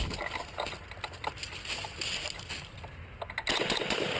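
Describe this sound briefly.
Handling noise picked up by a camera mounted on an AR-15 rifle: rustling and scraping as the rifle and shooter move through dry brush, broken by clusters of sharp impacts.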